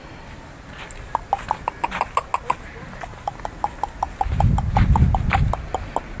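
A fast run of short, sharp clicks, several a second, starting about a second in, with a low rumble partway through.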